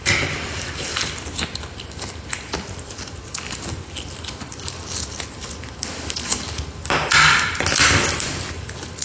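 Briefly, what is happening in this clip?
Clear slime being pressed, folded and stretched by fingers, giving irregular sticky clicks and crackling pops as it pulls apart.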